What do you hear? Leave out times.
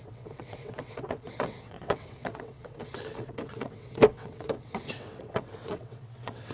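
Irregular clicks, taps and scrapes of hands and tools working on a truck's fuel lines.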